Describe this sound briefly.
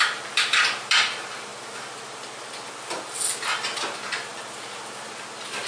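Scattered light clicks, clacks and rustles of computer parts and cables being handled and fitted into a PC case.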